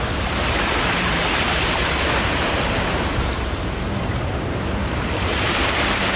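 Small waves washing onto a sandy beach: a steady surf hiss that swells twice, about half a second in and again about five and a half seconds in, as each wave breaks and runs up the sand.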